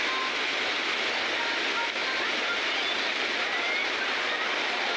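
Heavy downpour and muddy floodwater running fast across a lane: a loud, steady rushing hiss.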